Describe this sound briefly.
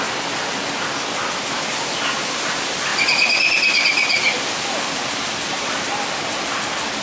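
A bird calling.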